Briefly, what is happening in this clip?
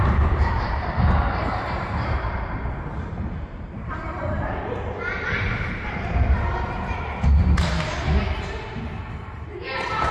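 Echoing thuds of a football being kicked and bouncing on a wooden gym floor during a children's game, with children's shouts and calls in bursts in a large hall.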